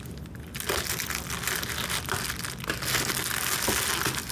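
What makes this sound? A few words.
plastic bag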